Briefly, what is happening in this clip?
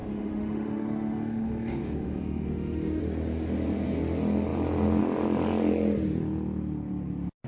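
A motor vehicle engine running, its pitch rising as it speeds up.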